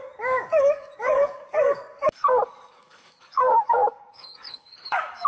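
Bear hounds bawling tree-barks at a treed bear: a quick string of short, loud bays, about two a second, with a pause of under a second near the middle.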